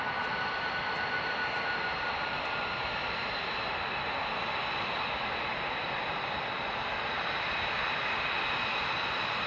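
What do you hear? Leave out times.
Jet engines of several F-22 Raptors taxiing, their twin Pratt & Whitney F119 turbofans running at low power with a steady whine made of several high tones.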